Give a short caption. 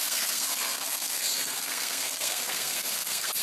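Water falling in thin streams from an overhead fountain frame: a steady splashing trickle.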